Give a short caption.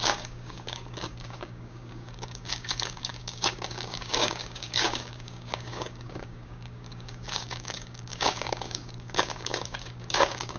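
Foil trading-card pack wrappers crinkling and tearing open as they are unwrapped, with cards handled between packs: irregular crackles throughout, over a steady low hum.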